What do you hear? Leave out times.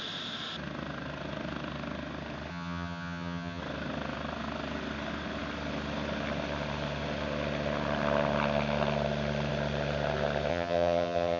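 Medical helicopter lifting off and climbing away.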